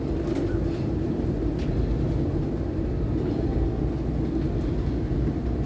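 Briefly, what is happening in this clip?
SEPTA Market-Frankford Line Adtranz M4 subway train running through an underground station and tunnel, a steady low rumble of wheels on rail.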